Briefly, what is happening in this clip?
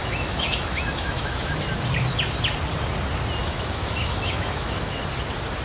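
Wind blowing through trees with leaves rustling, a steady noise with a low rumble underneath.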